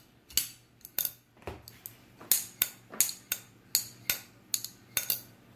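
Benchmade 781 Anthem titanium axis-lock folding knife being worked over and over, its lock and ball-bearing blade giving a run of sharp metallic clicks, a little over two a second and unevenly spaced.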